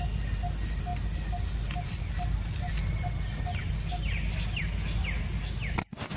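Outdoor forest ambience: a low steady rumble under a high, steady insect drone, with a soft call repeated about twice a second and a few quick falling bird chirps past the middle. A sharp click about six seconds in is the loudest sound, and after it the background drops away.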